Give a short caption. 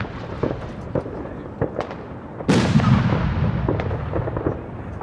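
Firework batteries (cakes) firing in a rapid, irregular string of sharp bangs as shells burst overhead.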